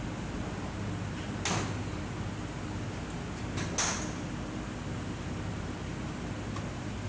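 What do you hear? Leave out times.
Golf clubs striking balls.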